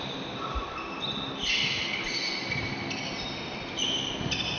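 Athletic shoes squeaking on an indoor court floor as volleyball players move, in several short high squeaks at varying pitches. A single ball thump comes right at the start.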